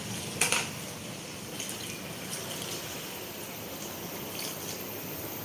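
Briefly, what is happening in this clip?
Hands swishing and rubbing leafy greens in water in a stainless steel bowl, with light splashing.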